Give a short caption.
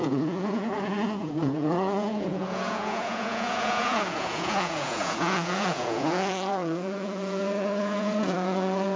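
Volkswagen Polo R WRC rally car's 1.6-litre turbocharged four-cylinder engine revving up and down over and over as the car slides through gravel corners.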